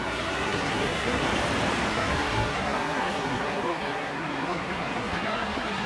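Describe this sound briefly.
Jet engines of a Batik Air Airbus A320 at takeoff power on the takeoff roll down a wet runway.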